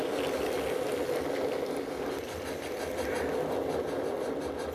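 A train going past: a loud, steady mechanical running noise with an uneven low rumble, which cuts off suddenly at the end.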